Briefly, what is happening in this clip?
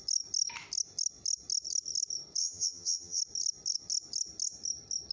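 Male fighting crickets chirping loudly in rapid pulsed runs.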